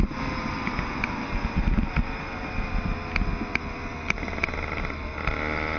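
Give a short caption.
Small 60/80cc motorbike engine running under way.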